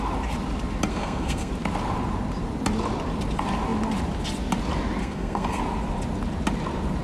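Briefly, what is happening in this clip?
Tennis balls struck by rackets and bouncing on a hard court in a warm-up rally.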